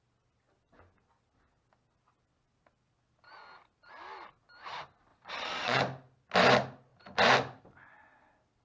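Black & Decker cordless drill driving screws into a plywood deck piece in short trigger bursts that grow louder, the last three the loudest.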